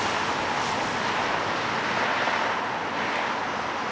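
Steady road-traffic noise from cars driving through a multi-lane street intersection.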